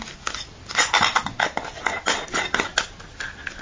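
A small plastic cosmetics container of highlighting pearls being handled and turned over: a run of irregular light plastic clicks and taps, a few of them sharper.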